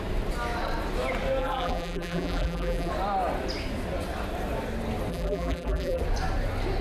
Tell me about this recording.
walking from this point into the Medina